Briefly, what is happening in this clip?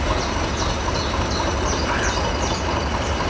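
A train's steady low rumble with faint high chirps above it.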